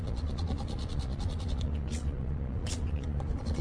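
A scratch-off lottery ticket being scraped with a small plastic scraper: rapid back-and-forth scratching strokes, with two louder single scrapes in the second half.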